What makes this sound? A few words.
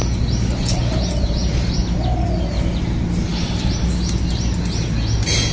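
bird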